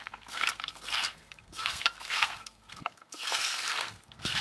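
A bare hand kneading and squeezing chopped raw goat head meat in a metal bowl, rubbing in turmeric and salt. It comes as a series of separate squeezing strokes, roughly one a second.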